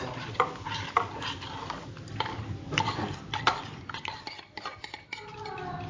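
A utensil stirring in a mixing bowl, clinking irregularly against its sides, as melted butter and chocolate are worked into the beaten eggs and sugar for the cake batter.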